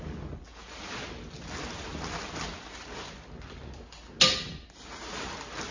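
Fabric rustling as a stitching project is handled and put away, with one sharp knock about four seconds in.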